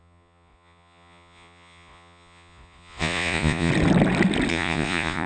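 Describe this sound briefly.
Surf burbling into a tide pool at the waterline: a low, steady wash of water.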